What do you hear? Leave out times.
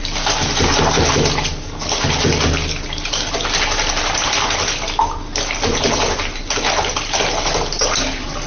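Tap water running into a bathroom sink while a shirt is hand-washed under it, the water splashing unevenly as the wet cloth is rubbed and squeezed.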